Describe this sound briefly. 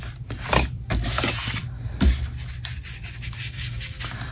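Foam ink-blending tool rubbing Distress Oxide ink onto the edges of cardstock: soft, scratchy rubbing strokes, broken by a few light knocks and clicks.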